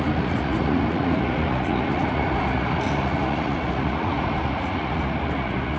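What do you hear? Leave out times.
Large Airbus aircraft's engines heard in flight during a display pass: a steady rush of engine noise with a faint high whine held within it.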